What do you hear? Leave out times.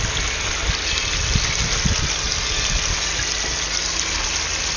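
Water jetting from the PVC spray bars of a Little 49'er mini highbanker onto its perforated classifier screen and running down the sluice: a steady splashing and trickling.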